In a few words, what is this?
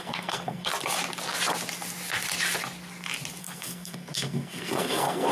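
book page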